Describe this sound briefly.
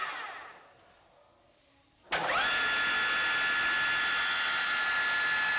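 MAS radial drilling machine's spindle drive running without load: a steady whine winding down as it is switched off.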